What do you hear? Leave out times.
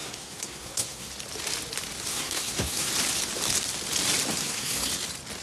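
Dry twigs and leaf litter crackling and snapping as feet and a dog push through dense woodland undergrowth.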